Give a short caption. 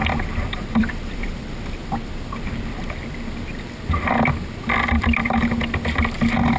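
Water splashing and lapping against a sea kayak's hull as it is paddled through light chop, in irregular rising and falling splashes.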